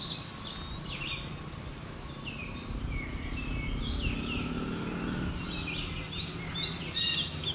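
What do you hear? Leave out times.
Small songbirds singing and calling.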